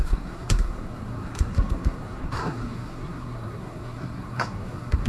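A handful of irregular clicks and light taps at a computer desk, over a steady low hum.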